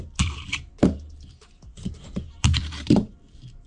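Fingerboard tricks on a tabletop: the deck popping and landing in a handful of sharp clacks, two close together near the end, with a brief scrape about half a second in as it grinds along a small ledge.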